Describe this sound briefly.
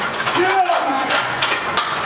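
Men shouting encouragement during a heavy barbell squat, over short metallic clinks from the chains and plates hanging on the loaded bar.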